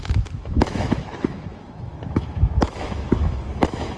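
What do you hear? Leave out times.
Firework cakes firing in a continuous string.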